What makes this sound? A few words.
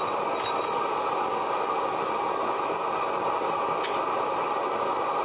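stationary engine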